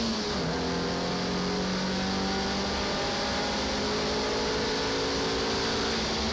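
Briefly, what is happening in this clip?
MGF race car's engine heard from inside the cabin at racing speed, its pitch climbing under acceleration and dropping back on lifts and gear changes several times, over steady wind and road noise.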